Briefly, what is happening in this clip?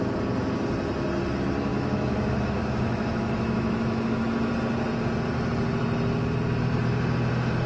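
Inside a Neoplan N4020 city bus under way: its MAN D0826 six-cylinder diesel runs steadily under load together with road and drive noise.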